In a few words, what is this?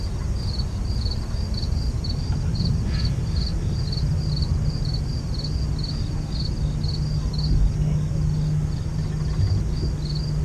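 insect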